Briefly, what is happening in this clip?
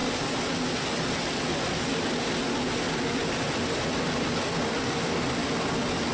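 S.P.L.Co. #28 steam locomotive running along the track, heard from its cab: a loud, steady rush of running gear, rails and steam.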